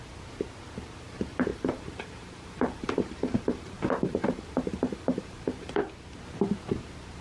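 A cat pawing and batting at a toy tucked under an artificial-grass cat scratcher. The paws and claws make an irregular run of quick taps and scratches, thickest in the middle and loudest about six seconds in.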